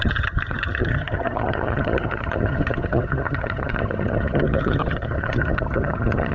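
Underwater sound through a GoPro's housing: a steady rush of moving water with dense crackling clicks throughout.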